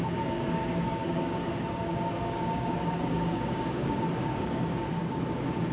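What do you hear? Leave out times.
EMU700-series electric multiple unit pulling out of the platform at low speed: a steady rumble with a constant whine and a fainter tone that rises slowly in pitch as the train gathers speed.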